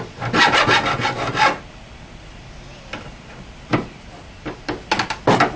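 Square hand file rasping along the notched edge of a composite steel adaptor plate, taking off burrs and sharp edges. A quick run of strokes comes about half a second in, then a few single strokes.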